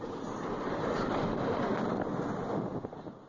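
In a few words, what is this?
locomotive fittings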